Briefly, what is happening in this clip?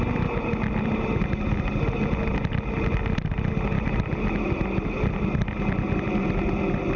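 Steady loud rumble of wind rushing over the action camera's microphone as a bicycle coasts fast down a paved mountain road, mixed with tyre noise and a few faint wavering tones.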